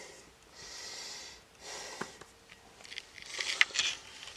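A person breathing close to the microphone, a few soft sniff-like breaths about a second apart, then rustling and several sharp clicks of handling about three and a half seconds in.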